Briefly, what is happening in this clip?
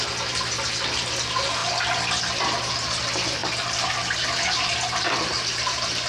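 A steady rushing, water-like noise with a low steady hum beneath it and faint scattered clicks.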